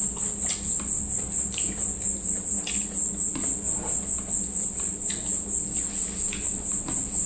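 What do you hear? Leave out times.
A cricket chirping steadily in fast, even pulses, with faint scattered clicks and a low steady hum underneath.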